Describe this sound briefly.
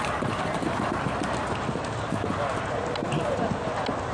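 A horse's hooves striking sand arena footing at a canter.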